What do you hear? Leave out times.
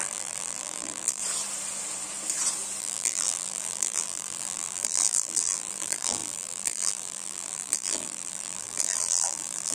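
Steel spatula stirring and scraping a sizzling onion, tomato and capsicum masala around a metal kadai.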